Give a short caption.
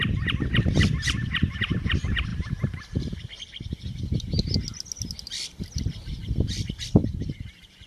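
Birds chirping: bursts of short, quickly repeated arched chirps.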